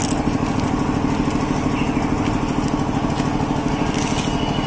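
A small engine running steadily at constant speed with a fast, even pulse and no revving.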